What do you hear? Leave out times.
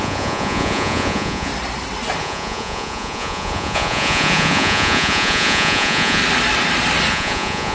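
Wire mesh panel welding machine running.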